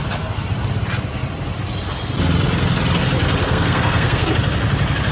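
Street traffic with a motor vehicle engine idling, a steady low hum that grows louder about two and a half seconds in. A few light knocks come near the start.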